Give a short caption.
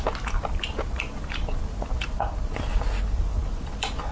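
Close-miked chewing and biting of a mouthful of rice and eggplant: wet mouth sounds with many short clicks all through. Wooden chopsticks tap now and then against a ceramic bowl.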